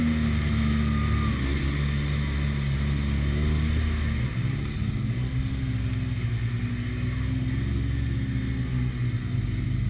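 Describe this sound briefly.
Side-by-side UTV engine running under load on a rough trail, its revs repeatedly rising and falling with the throttle, heard from the driver's seat.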